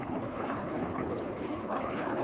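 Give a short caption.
Engines of airshow airplanes flying overhead, a steady noisy rumble with no clear pitch.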